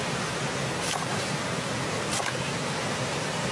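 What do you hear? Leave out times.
A cleaver chopping through grilled, glazed meat onto a wooden cutting board.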